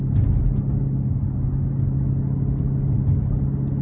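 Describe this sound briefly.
Dodge Charger Scat Pack's 6.4-litre HEMI V8 cruising at a steady speed, heard from inside the cabin as an even low drone.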